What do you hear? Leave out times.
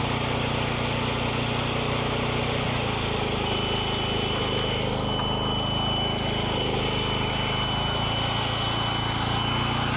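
Small portable petrol generator running steadily under load.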